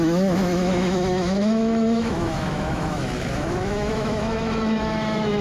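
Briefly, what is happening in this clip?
Honda CR85 single-cylinder two-stroke motocross engine being ridden hard, revs rising and falling with the throttle.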